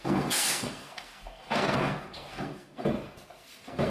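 Kitchen cabinet kickboards being knocked and slid into position on the floor: a handful of sharp knocks and short scraping slides as the L-shaped plinth frame is lined up.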